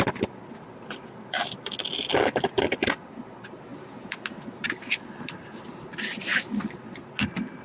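Scratchy rustling and scraping of an adhesive strip and card stock being handled, in two short spells, with scattered light clicks and taps.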